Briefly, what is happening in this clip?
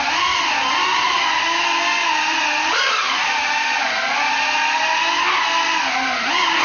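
Small FPV drone's motors and propellers whining, the pitch rising and falling constantly as the throttle changes, flown on broken propellers.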